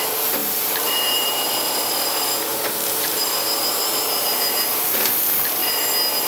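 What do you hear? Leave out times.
Surface grinder running, the wheel grinding the steel top of a magnetic chuck flat as the table carries it back and forth under the wheel.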